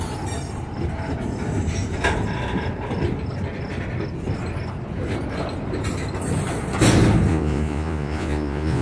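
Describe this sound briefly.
Freight cars of a manifest train rolling past close by, steel wheels running on the rail, with a rasping grind of wheel flanges against the rail.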